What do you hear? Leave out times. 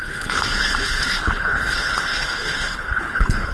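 A scuba diver breathing underwater through a regulator.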